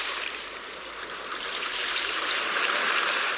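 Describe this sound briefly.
Underwater water noise heard through a submerged camera.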